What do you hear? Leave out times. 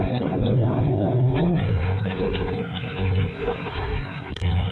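Rain on an outdoor webcam microphone: a dense, steady hiss with a deep rushing undertone.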